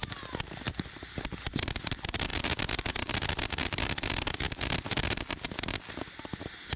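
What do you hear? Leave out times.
A tube firework set on the ground firing a continuous stream of crackling stars.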